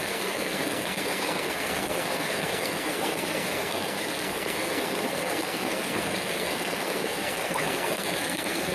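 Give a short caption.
Steady rush of running water, like a small stream.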